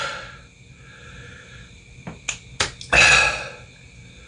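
A man blowing out hard breaths through his mouth, the loudest about two and a half seconds in, with a couple of small mouth clicks between: panting against the burn of a spoonful of extremely hot sauce.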